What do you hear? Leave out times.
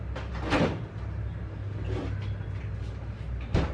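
A few knocks and clunks of kitchen handling.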